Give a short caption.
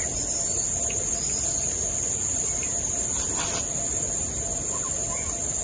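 Insect chorus droning steadily at a high pitch.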